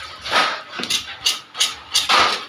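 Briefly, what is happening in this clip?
Knife cutting through a thick martabak and knocking and scraping on a wooden cutting board: a string of short strokes.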